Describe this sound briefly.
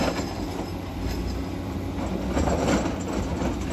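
Diesel engines of a Komatsu D85EX crawler dozer and a tracked excavator working a rocky cut. A steady engine drone runs under frequent clanks and squeals of steel tracks and rock.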